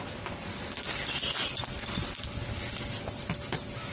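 Small metal pieces jingling and clinking in short, irregular bursts, starting about a second in.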